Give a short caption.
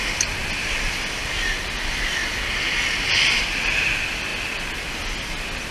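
Steady outdoor background of nearby road traffic.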